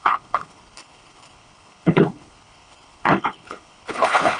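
Hard plastic blower-adapter parts being handled and set down on a workbench: a few separate light clacks, then a short crinkly rustle of a plastic bag near the end.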